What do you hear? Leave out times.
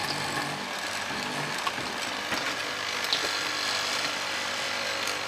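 Electric hollow-chisel mortiser running with a steady motor hum as its square chisel bores into a hardwood board.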